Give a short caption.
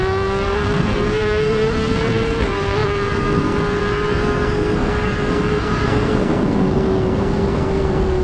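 BMW S1000RR's inline-four engine running at high revs under way, its note sagging and climbing again a few times as the throttle eases and opens, with sudden pitch steps at a few gear changes, over constant wind noise.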